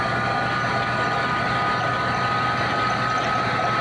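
Steady low hiss with a faint high whine: background room noise, with no distinct cutting or handling sounds.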